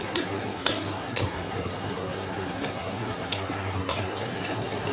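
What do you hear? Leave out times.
Wet chewing and mouth smacks of someone eating mutton curry and rice by hand, with soft squishes of fingers mixing rice into curry.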